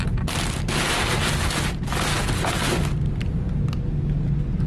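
Tissue paper and gift bags rustling and crinkling as they are handled, in several loud bursts over the first three seconds, then quieter rustling with a few light clicks.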